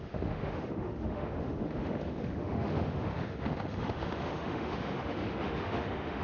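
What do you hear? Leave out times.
Sandrail's engine running hard across the dunes, heard from a distance.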